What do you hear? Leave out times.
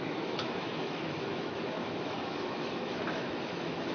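Machines of a surface-mount PCB assembly line running: a steady mechanical rattle and hum with a few sharp clicks.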